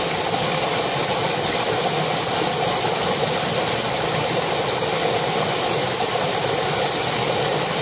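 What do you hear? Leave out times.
Water rushing and splashing down a small cascade over rocks in a stream, a steady unbroken rush with a bright hiss.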